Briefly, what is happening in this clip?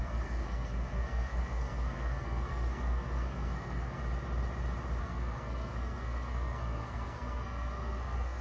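Heavy construction machinery, a crawler crane's diesel engine, running under load with a steady rhythmic low pulsing.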